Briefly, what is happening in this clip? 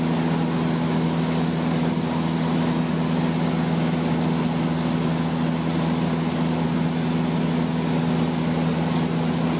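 Light propeller plane's engine and propeller droning steadily, heard from inside the cabin: a constant low hum with an even hiss above it.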